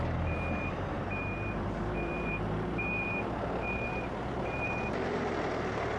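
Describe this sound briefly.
Hidromek HMK 102S backhoe loader's diesel engine running under load while its reversing alarm beeps steadily in two long stretches.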